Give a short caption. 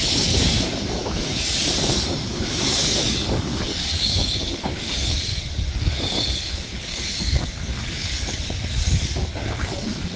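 Vale of Rheidol narrow-gauge steam locomotive No. 7, a 2-6-2 tank engine, pulling away slowly.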